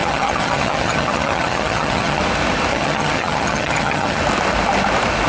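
Steady rain falling, with many small, irregular drop hits close by.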